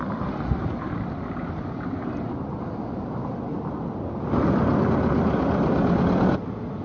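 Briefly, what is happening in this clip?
Town street ambience: road traffic with people talking, a steady background that jumps in level and character several times where short clips are joined.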